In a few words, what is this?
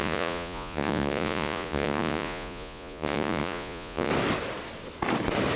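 fireworks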